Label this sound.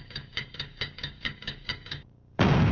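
ticking clock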